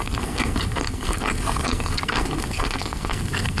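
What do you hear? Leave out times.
Close-miked eating: crunchy bites into pizza slices and steady chewing.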